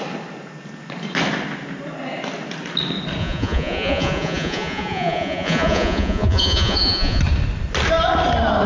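Badminton rally on a wooden gym floor: several sharp racket hits on the shuttlecock and short squeaks of court shoes, with voices in the hall.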